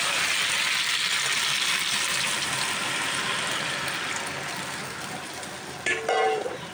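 Water poured from a steel bowl into a hot frying pan of fish and tomato curry, hissing and sizzling as it hits the pan, the sizzle swelling at first and then slowly dying down to a simmer. A brief louder sound about five and a half seconds in.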